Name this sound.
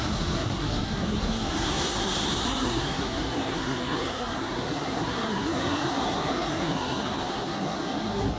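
ocean waves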